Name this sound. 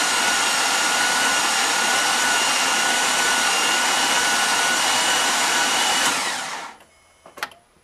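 starter motor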